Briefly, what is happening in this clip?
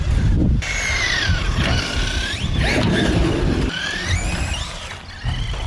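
Small electric RC buggy driven hard: its motor whines, quickly rising and falling in pitch with the throttle, with scattered knocks from landings and tumbles over a low rumble.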